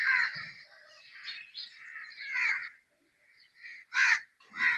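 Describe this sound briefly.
Crows cawing again and again.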